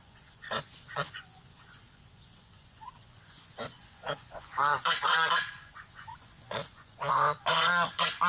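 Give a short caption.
Domestic Chinese geese honking in repeated bouts of several quick calls.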